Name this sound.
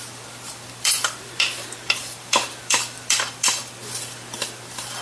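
utensil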